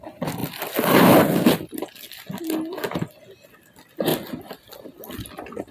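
Cardboard box being cut and torn open: packing tape tearing and cardboard crinkling. A sharp click near the start, the longest and loudest tearing about half a second in, then smaller scattered rustles.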